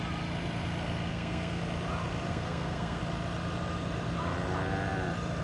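A steady low mechanical hum, like an engine running at a distance, with a few faint short chirps over it.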